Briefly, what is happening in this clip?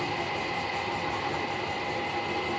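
A steady mechanical drone with a few constant tones, unchanging throughout, with faint wavering voices beneath it.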